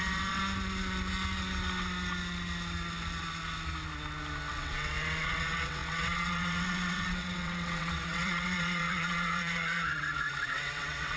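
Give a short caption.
Racing kart engine heard onboard at full throttle, its pitch climbing steadily along each straight and dropping as the driver lifts for corners, several times over.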